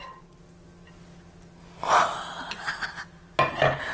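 A woman's breathy gasp about halfway through, then two sharp knocks near the end as the nonstick crepe pan is set back down on its electric base.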